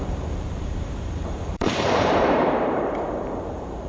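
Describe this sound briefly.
Rifle shot from a 7.62x39 SKS, heard from beside the target.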